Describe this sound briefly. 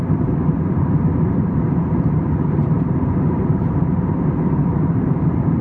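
Steady cabin noise of an Airbus A321-231 climbing after takeoff: a deep rumble from its IAE V2500 turbofan engines and the airflow, with a faint steady whine.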